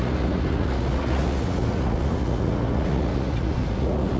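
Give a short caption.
A motorboat running at speed over the water, with wind blasting steadily on the microphone and water rushing past the hull.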